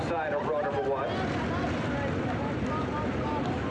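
A pack of IMCA sport modified race cars with V8 engines running together around a dirt oval, their several engine notes rising and falling over one another.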